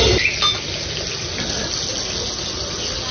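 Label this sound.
frying fish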